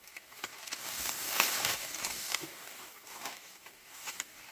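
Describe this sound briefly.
Large sheets of kite paper rustling as they are lifted, flipped and laid down one on another.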